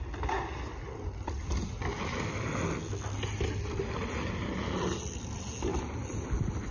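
Wind rumbling on the phone microphone, with mountain bike tyres rolling over packed dirt jumps and a few light knocks.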